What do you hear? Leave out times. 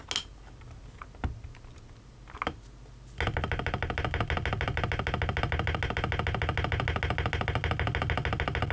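A few scattered plastic clicks as a PBT spacebar keycap is pushed onto its switch and stabilizer stems.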